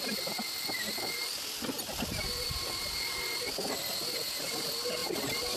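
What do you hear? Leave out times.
Angle grinders whining steadily in the background, with occasional metallic knocks from a steel pry bar levering at a stuck locomotive boiler-mount bracket.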